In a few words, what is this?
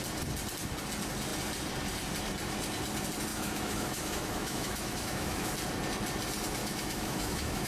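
welding arc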